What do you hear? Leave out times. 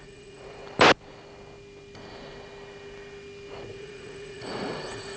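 Cockpit audio track of a fighter's head-up display tape between radio calls.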